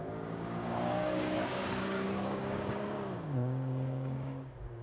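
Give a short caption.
A car driving past on a road.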